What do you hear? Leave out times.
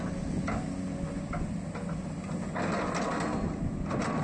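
SANY crawler excavator's diesel engine running steadily under load, with repeated irregular scraping and clattering as the bucket digs into dry earth and stones.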